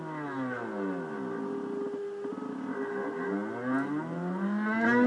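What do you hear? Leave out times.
Axis stepper motors of a homemade CNC pen plotter whining as the pen traces curved letter outlines, several tones sliding down and back up in pitch as the axes slow and speed through the curves.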